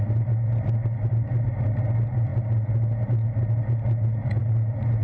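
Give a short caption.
Steady low rumble of a bicycle rolling over wet pavement, carried into a handlebar-mounted GoPro Hero 2 in its waterproof housing, with scattered faint ticks of raindrops on the housing.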